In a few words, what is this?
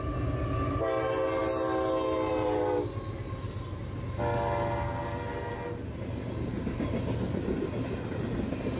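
freight train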